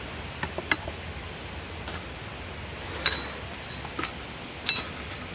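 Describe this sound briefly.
Stainless slotted skimmer clinking against a large metal cooking pan while lamb pieces are lifted and set in place: a handful of sharp metallic clinks.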